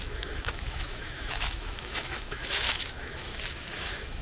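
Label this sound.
footsteps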